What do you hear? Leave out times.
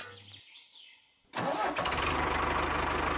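A motor running steadily with a low hum.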